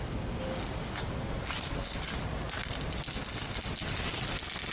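Footsteps on a wet path in light rain, with rain pattering and crackling on an umbrella: irregular crisp scuffs and crackles over a low steady rumble.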